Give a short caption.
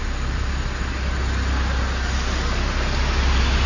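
Town street traffic: cars and heavier vehicles passing.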